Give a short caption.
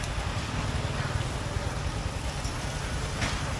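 Street ambience: a steady low rumble of road traffic, with a few light clicks scattered through it.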